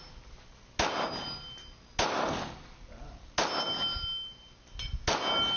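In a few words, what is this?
pistol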